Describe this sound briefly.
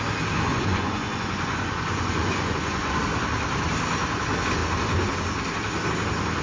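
Concrete mixer with lift running on test.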